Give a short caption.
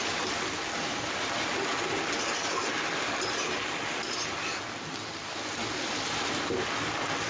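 Bottle gourd leaves and stems frying in oil in a wok with bottle gourd pieces: a steady sizzle.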